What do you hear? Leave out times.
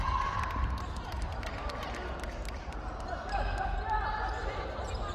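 A basketball bouncing on a hardwood gym floor, with scattered shouts and calls from players echoing around a large hall.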